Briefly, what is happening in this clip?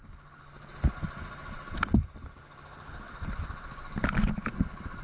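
Boat engine idling with a steady hum, under a dozen or so irregular knocks and thumps of dive gear being handled.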